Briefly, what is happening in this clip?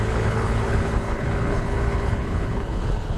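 Motor scooter cruising along a road, its engine running at a steady pitch under heavy wind and road noise.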